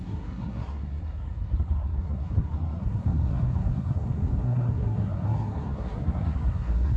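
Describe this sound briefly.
Cars driving past on the road.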